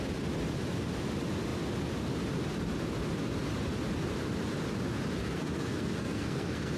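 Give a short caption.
Steady rush of surf breaking on the beach, mixed with wind buffeting the microphone.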